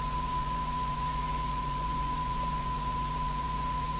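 A President Johnson 2 CB radio's loudspeaker giving out one steady, unwavering test tone, the audio it recovers from a strong signal-generator test signal fed into it. A faint low hum sits underneath.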